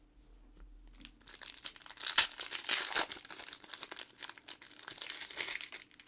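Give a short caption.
Foil trading-card pack wrappers crinkled and torn open by hand.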